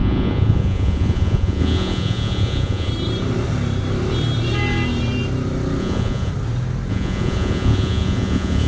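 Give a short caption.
A Suzuki Gixxer SF motorcycle riding in road traffic, with engine, road and wind noise and other vehicles around.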